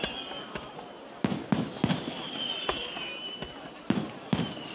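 Aerial firework shells bursting with sharp bangs: three in quick succession about one and a half seconds in, then two more near the end. Between the bangs comes a high thin whistle that falls slowly in pitch.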